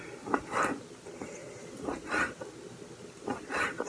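A knife cutting raw chicken thigh on a wooden cutting board, quiet and soft. A few louder breaths come close to the microphone, about every second and a half.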